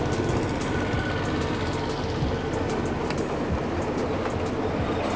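Belt-driven sugarcane juice crusher running steadily, its geared iron rollers crushing cane stalks fed between them, with a continual hum and small clicks and knocks from the gears.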